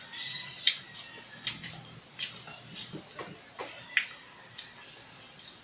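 Mouth sounds of chewing a mouthful of ramen noodles: wet smacks and small clicks at irregular intervals, dying down over the last couple of seconds.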